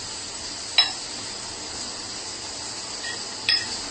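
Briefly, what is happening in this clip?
A metal spoon and a small nonstick frying pan clinking against a porcelain bowl while a fried egg is scraped out of the pan: about seven short, ringing clinks.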